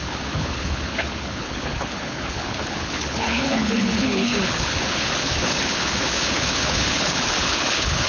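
Steady rain falling, growing heavier about halfway through, with a few sharp ticks near the end.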